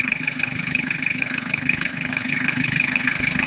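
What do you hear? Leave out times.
Toyota 3L four-cylinder diesel engine idling steadily with a fast, even diesel clatter.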